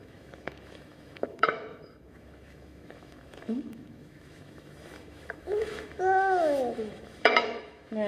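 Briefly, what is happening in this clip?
A few sharp taps of small kitchen items (a ceramic bowl, a plastic cup) being stamped down onto a painted tabletop, each with a short ring.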